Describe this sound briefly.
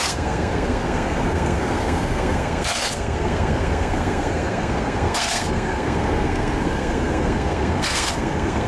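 Continuous carbonization furnace machinery running with a steady mechanical drone and a few held tones.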